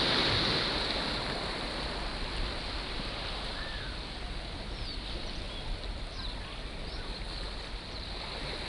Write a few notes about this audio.
Small fishing port, Sound of the waves, The weather is very hot